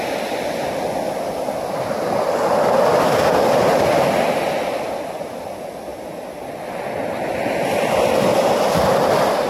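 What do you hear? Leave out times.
Small ocean waves breaking and washing up a sandy beach.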